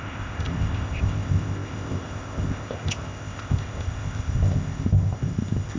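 Low wind rumble on the microphone with rustling handling noise, and two light clicks a little past halfway.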